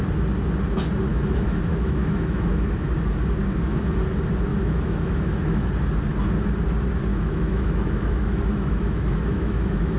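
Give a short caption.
Steady running noise of a DDAR double-deck train at speed, heard from inside the driver's cab: a continuous rumble and hiss from the wheels on the rails.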